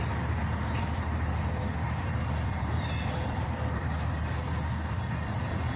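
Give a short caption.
Steady high-pitched trill of insects, typical of crickets, running without a break.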